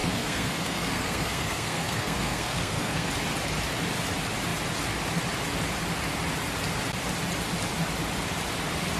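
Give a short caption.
Heavy rain pouring onto a paved car park, a steady hiss of drops splashing on wet asphalt.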